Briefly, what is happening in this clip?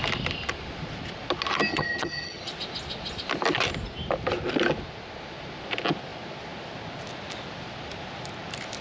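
Steel saw chain of a Master Force 80-volt chainsaw clinking and rattling as it is handled and pulled off the bar.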